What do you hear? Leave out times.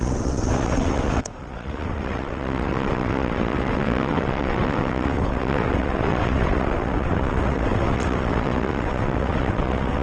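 Suzuki DR650's single-cylinder four-stroke engine running steadily while riding.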